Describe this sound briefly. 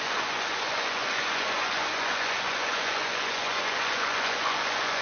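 Steady rush of splashing water from a koi pond's filtration system, running again after being shut down.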